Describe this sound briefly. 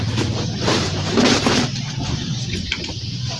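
Bamboo poles knocking and clattering against each other and the frame as they are handled and set on a pen's roof. There are a few knocks.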